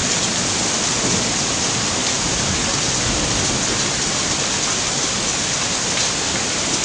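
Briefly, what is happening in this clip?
Hailstorm: hail and rain coming down hard in a steady, dense patter.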